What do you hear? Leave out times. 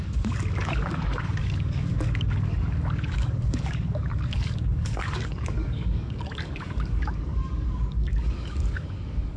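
Water splashing and dripping from a paddle as a small boat is paddled, with scattered sharp knocks and splashes over a steady low rumble.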